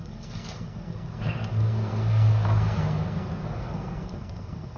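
Steady low electrical hum from an induction cooktop heating a non-stick pan of oil, swelling a little about two seconds in.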